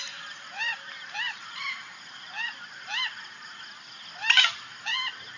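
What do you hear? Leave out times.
Common moorhen calls played as a lure call: short, sharp clucking notes, some in quick ticking runs, others single louder calls, at irregular intervals over a faint steady hiss.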